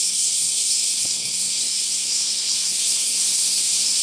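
Chorus of Japanese cicadas in a tree, singing in a loud, steady, high-pitched hiss with no breaks.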